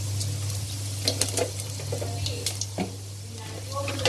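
Fennel seeds sizzling and crackling in hot oil in a stainless steel pot, with scattered sharp pops.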